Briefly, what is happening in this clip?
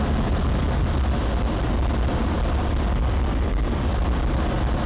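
Loud, steady rush of airflow over the cockpit of a EuroStar microlight gliding with its engine stopped for a simulated engine failure, with no engine note heard.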